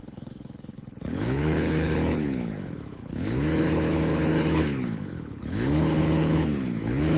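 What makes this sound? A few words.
pole saw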